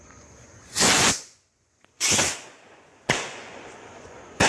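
Kwitis bombshell (Filipino stick skyrocket with an aerial shell) going off overhead: four loud bangs about a second apart, each trailing off, the first the longest.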